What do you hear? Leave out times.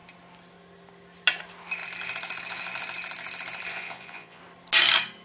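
A straw stirring ice cubes in a tall glass of iced coffee.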